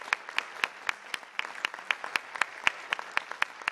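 Audience applauding, with one person close by clapping steadily about four times a second over the general applause.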